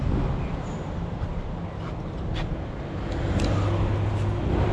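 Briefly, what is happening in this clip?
Motor traffic and engines running steadily at low speed, with a few light clicks.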